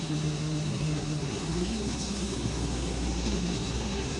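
GWR Class 800 bi-mode train's underfloor diesel engines running at the platform, a steady hum with a high whine over it; about a second and a half in a deeper rumble comes in as the engines take up more power.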